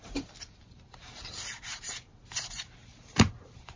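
Magic: The Gathering cards sliding against one another as a freshly opened booster pack is flipped through card by card: a series of faint, soft swishes, with one sharper tap about three and a half seconds in.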